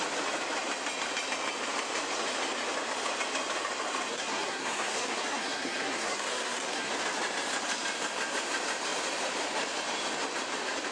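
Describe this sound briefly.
Freight train boxcars and tank cars rolling past at steady speed: a continuous rumble and rattle of the cars with the clickety-clack of steel wheels over the rail joints.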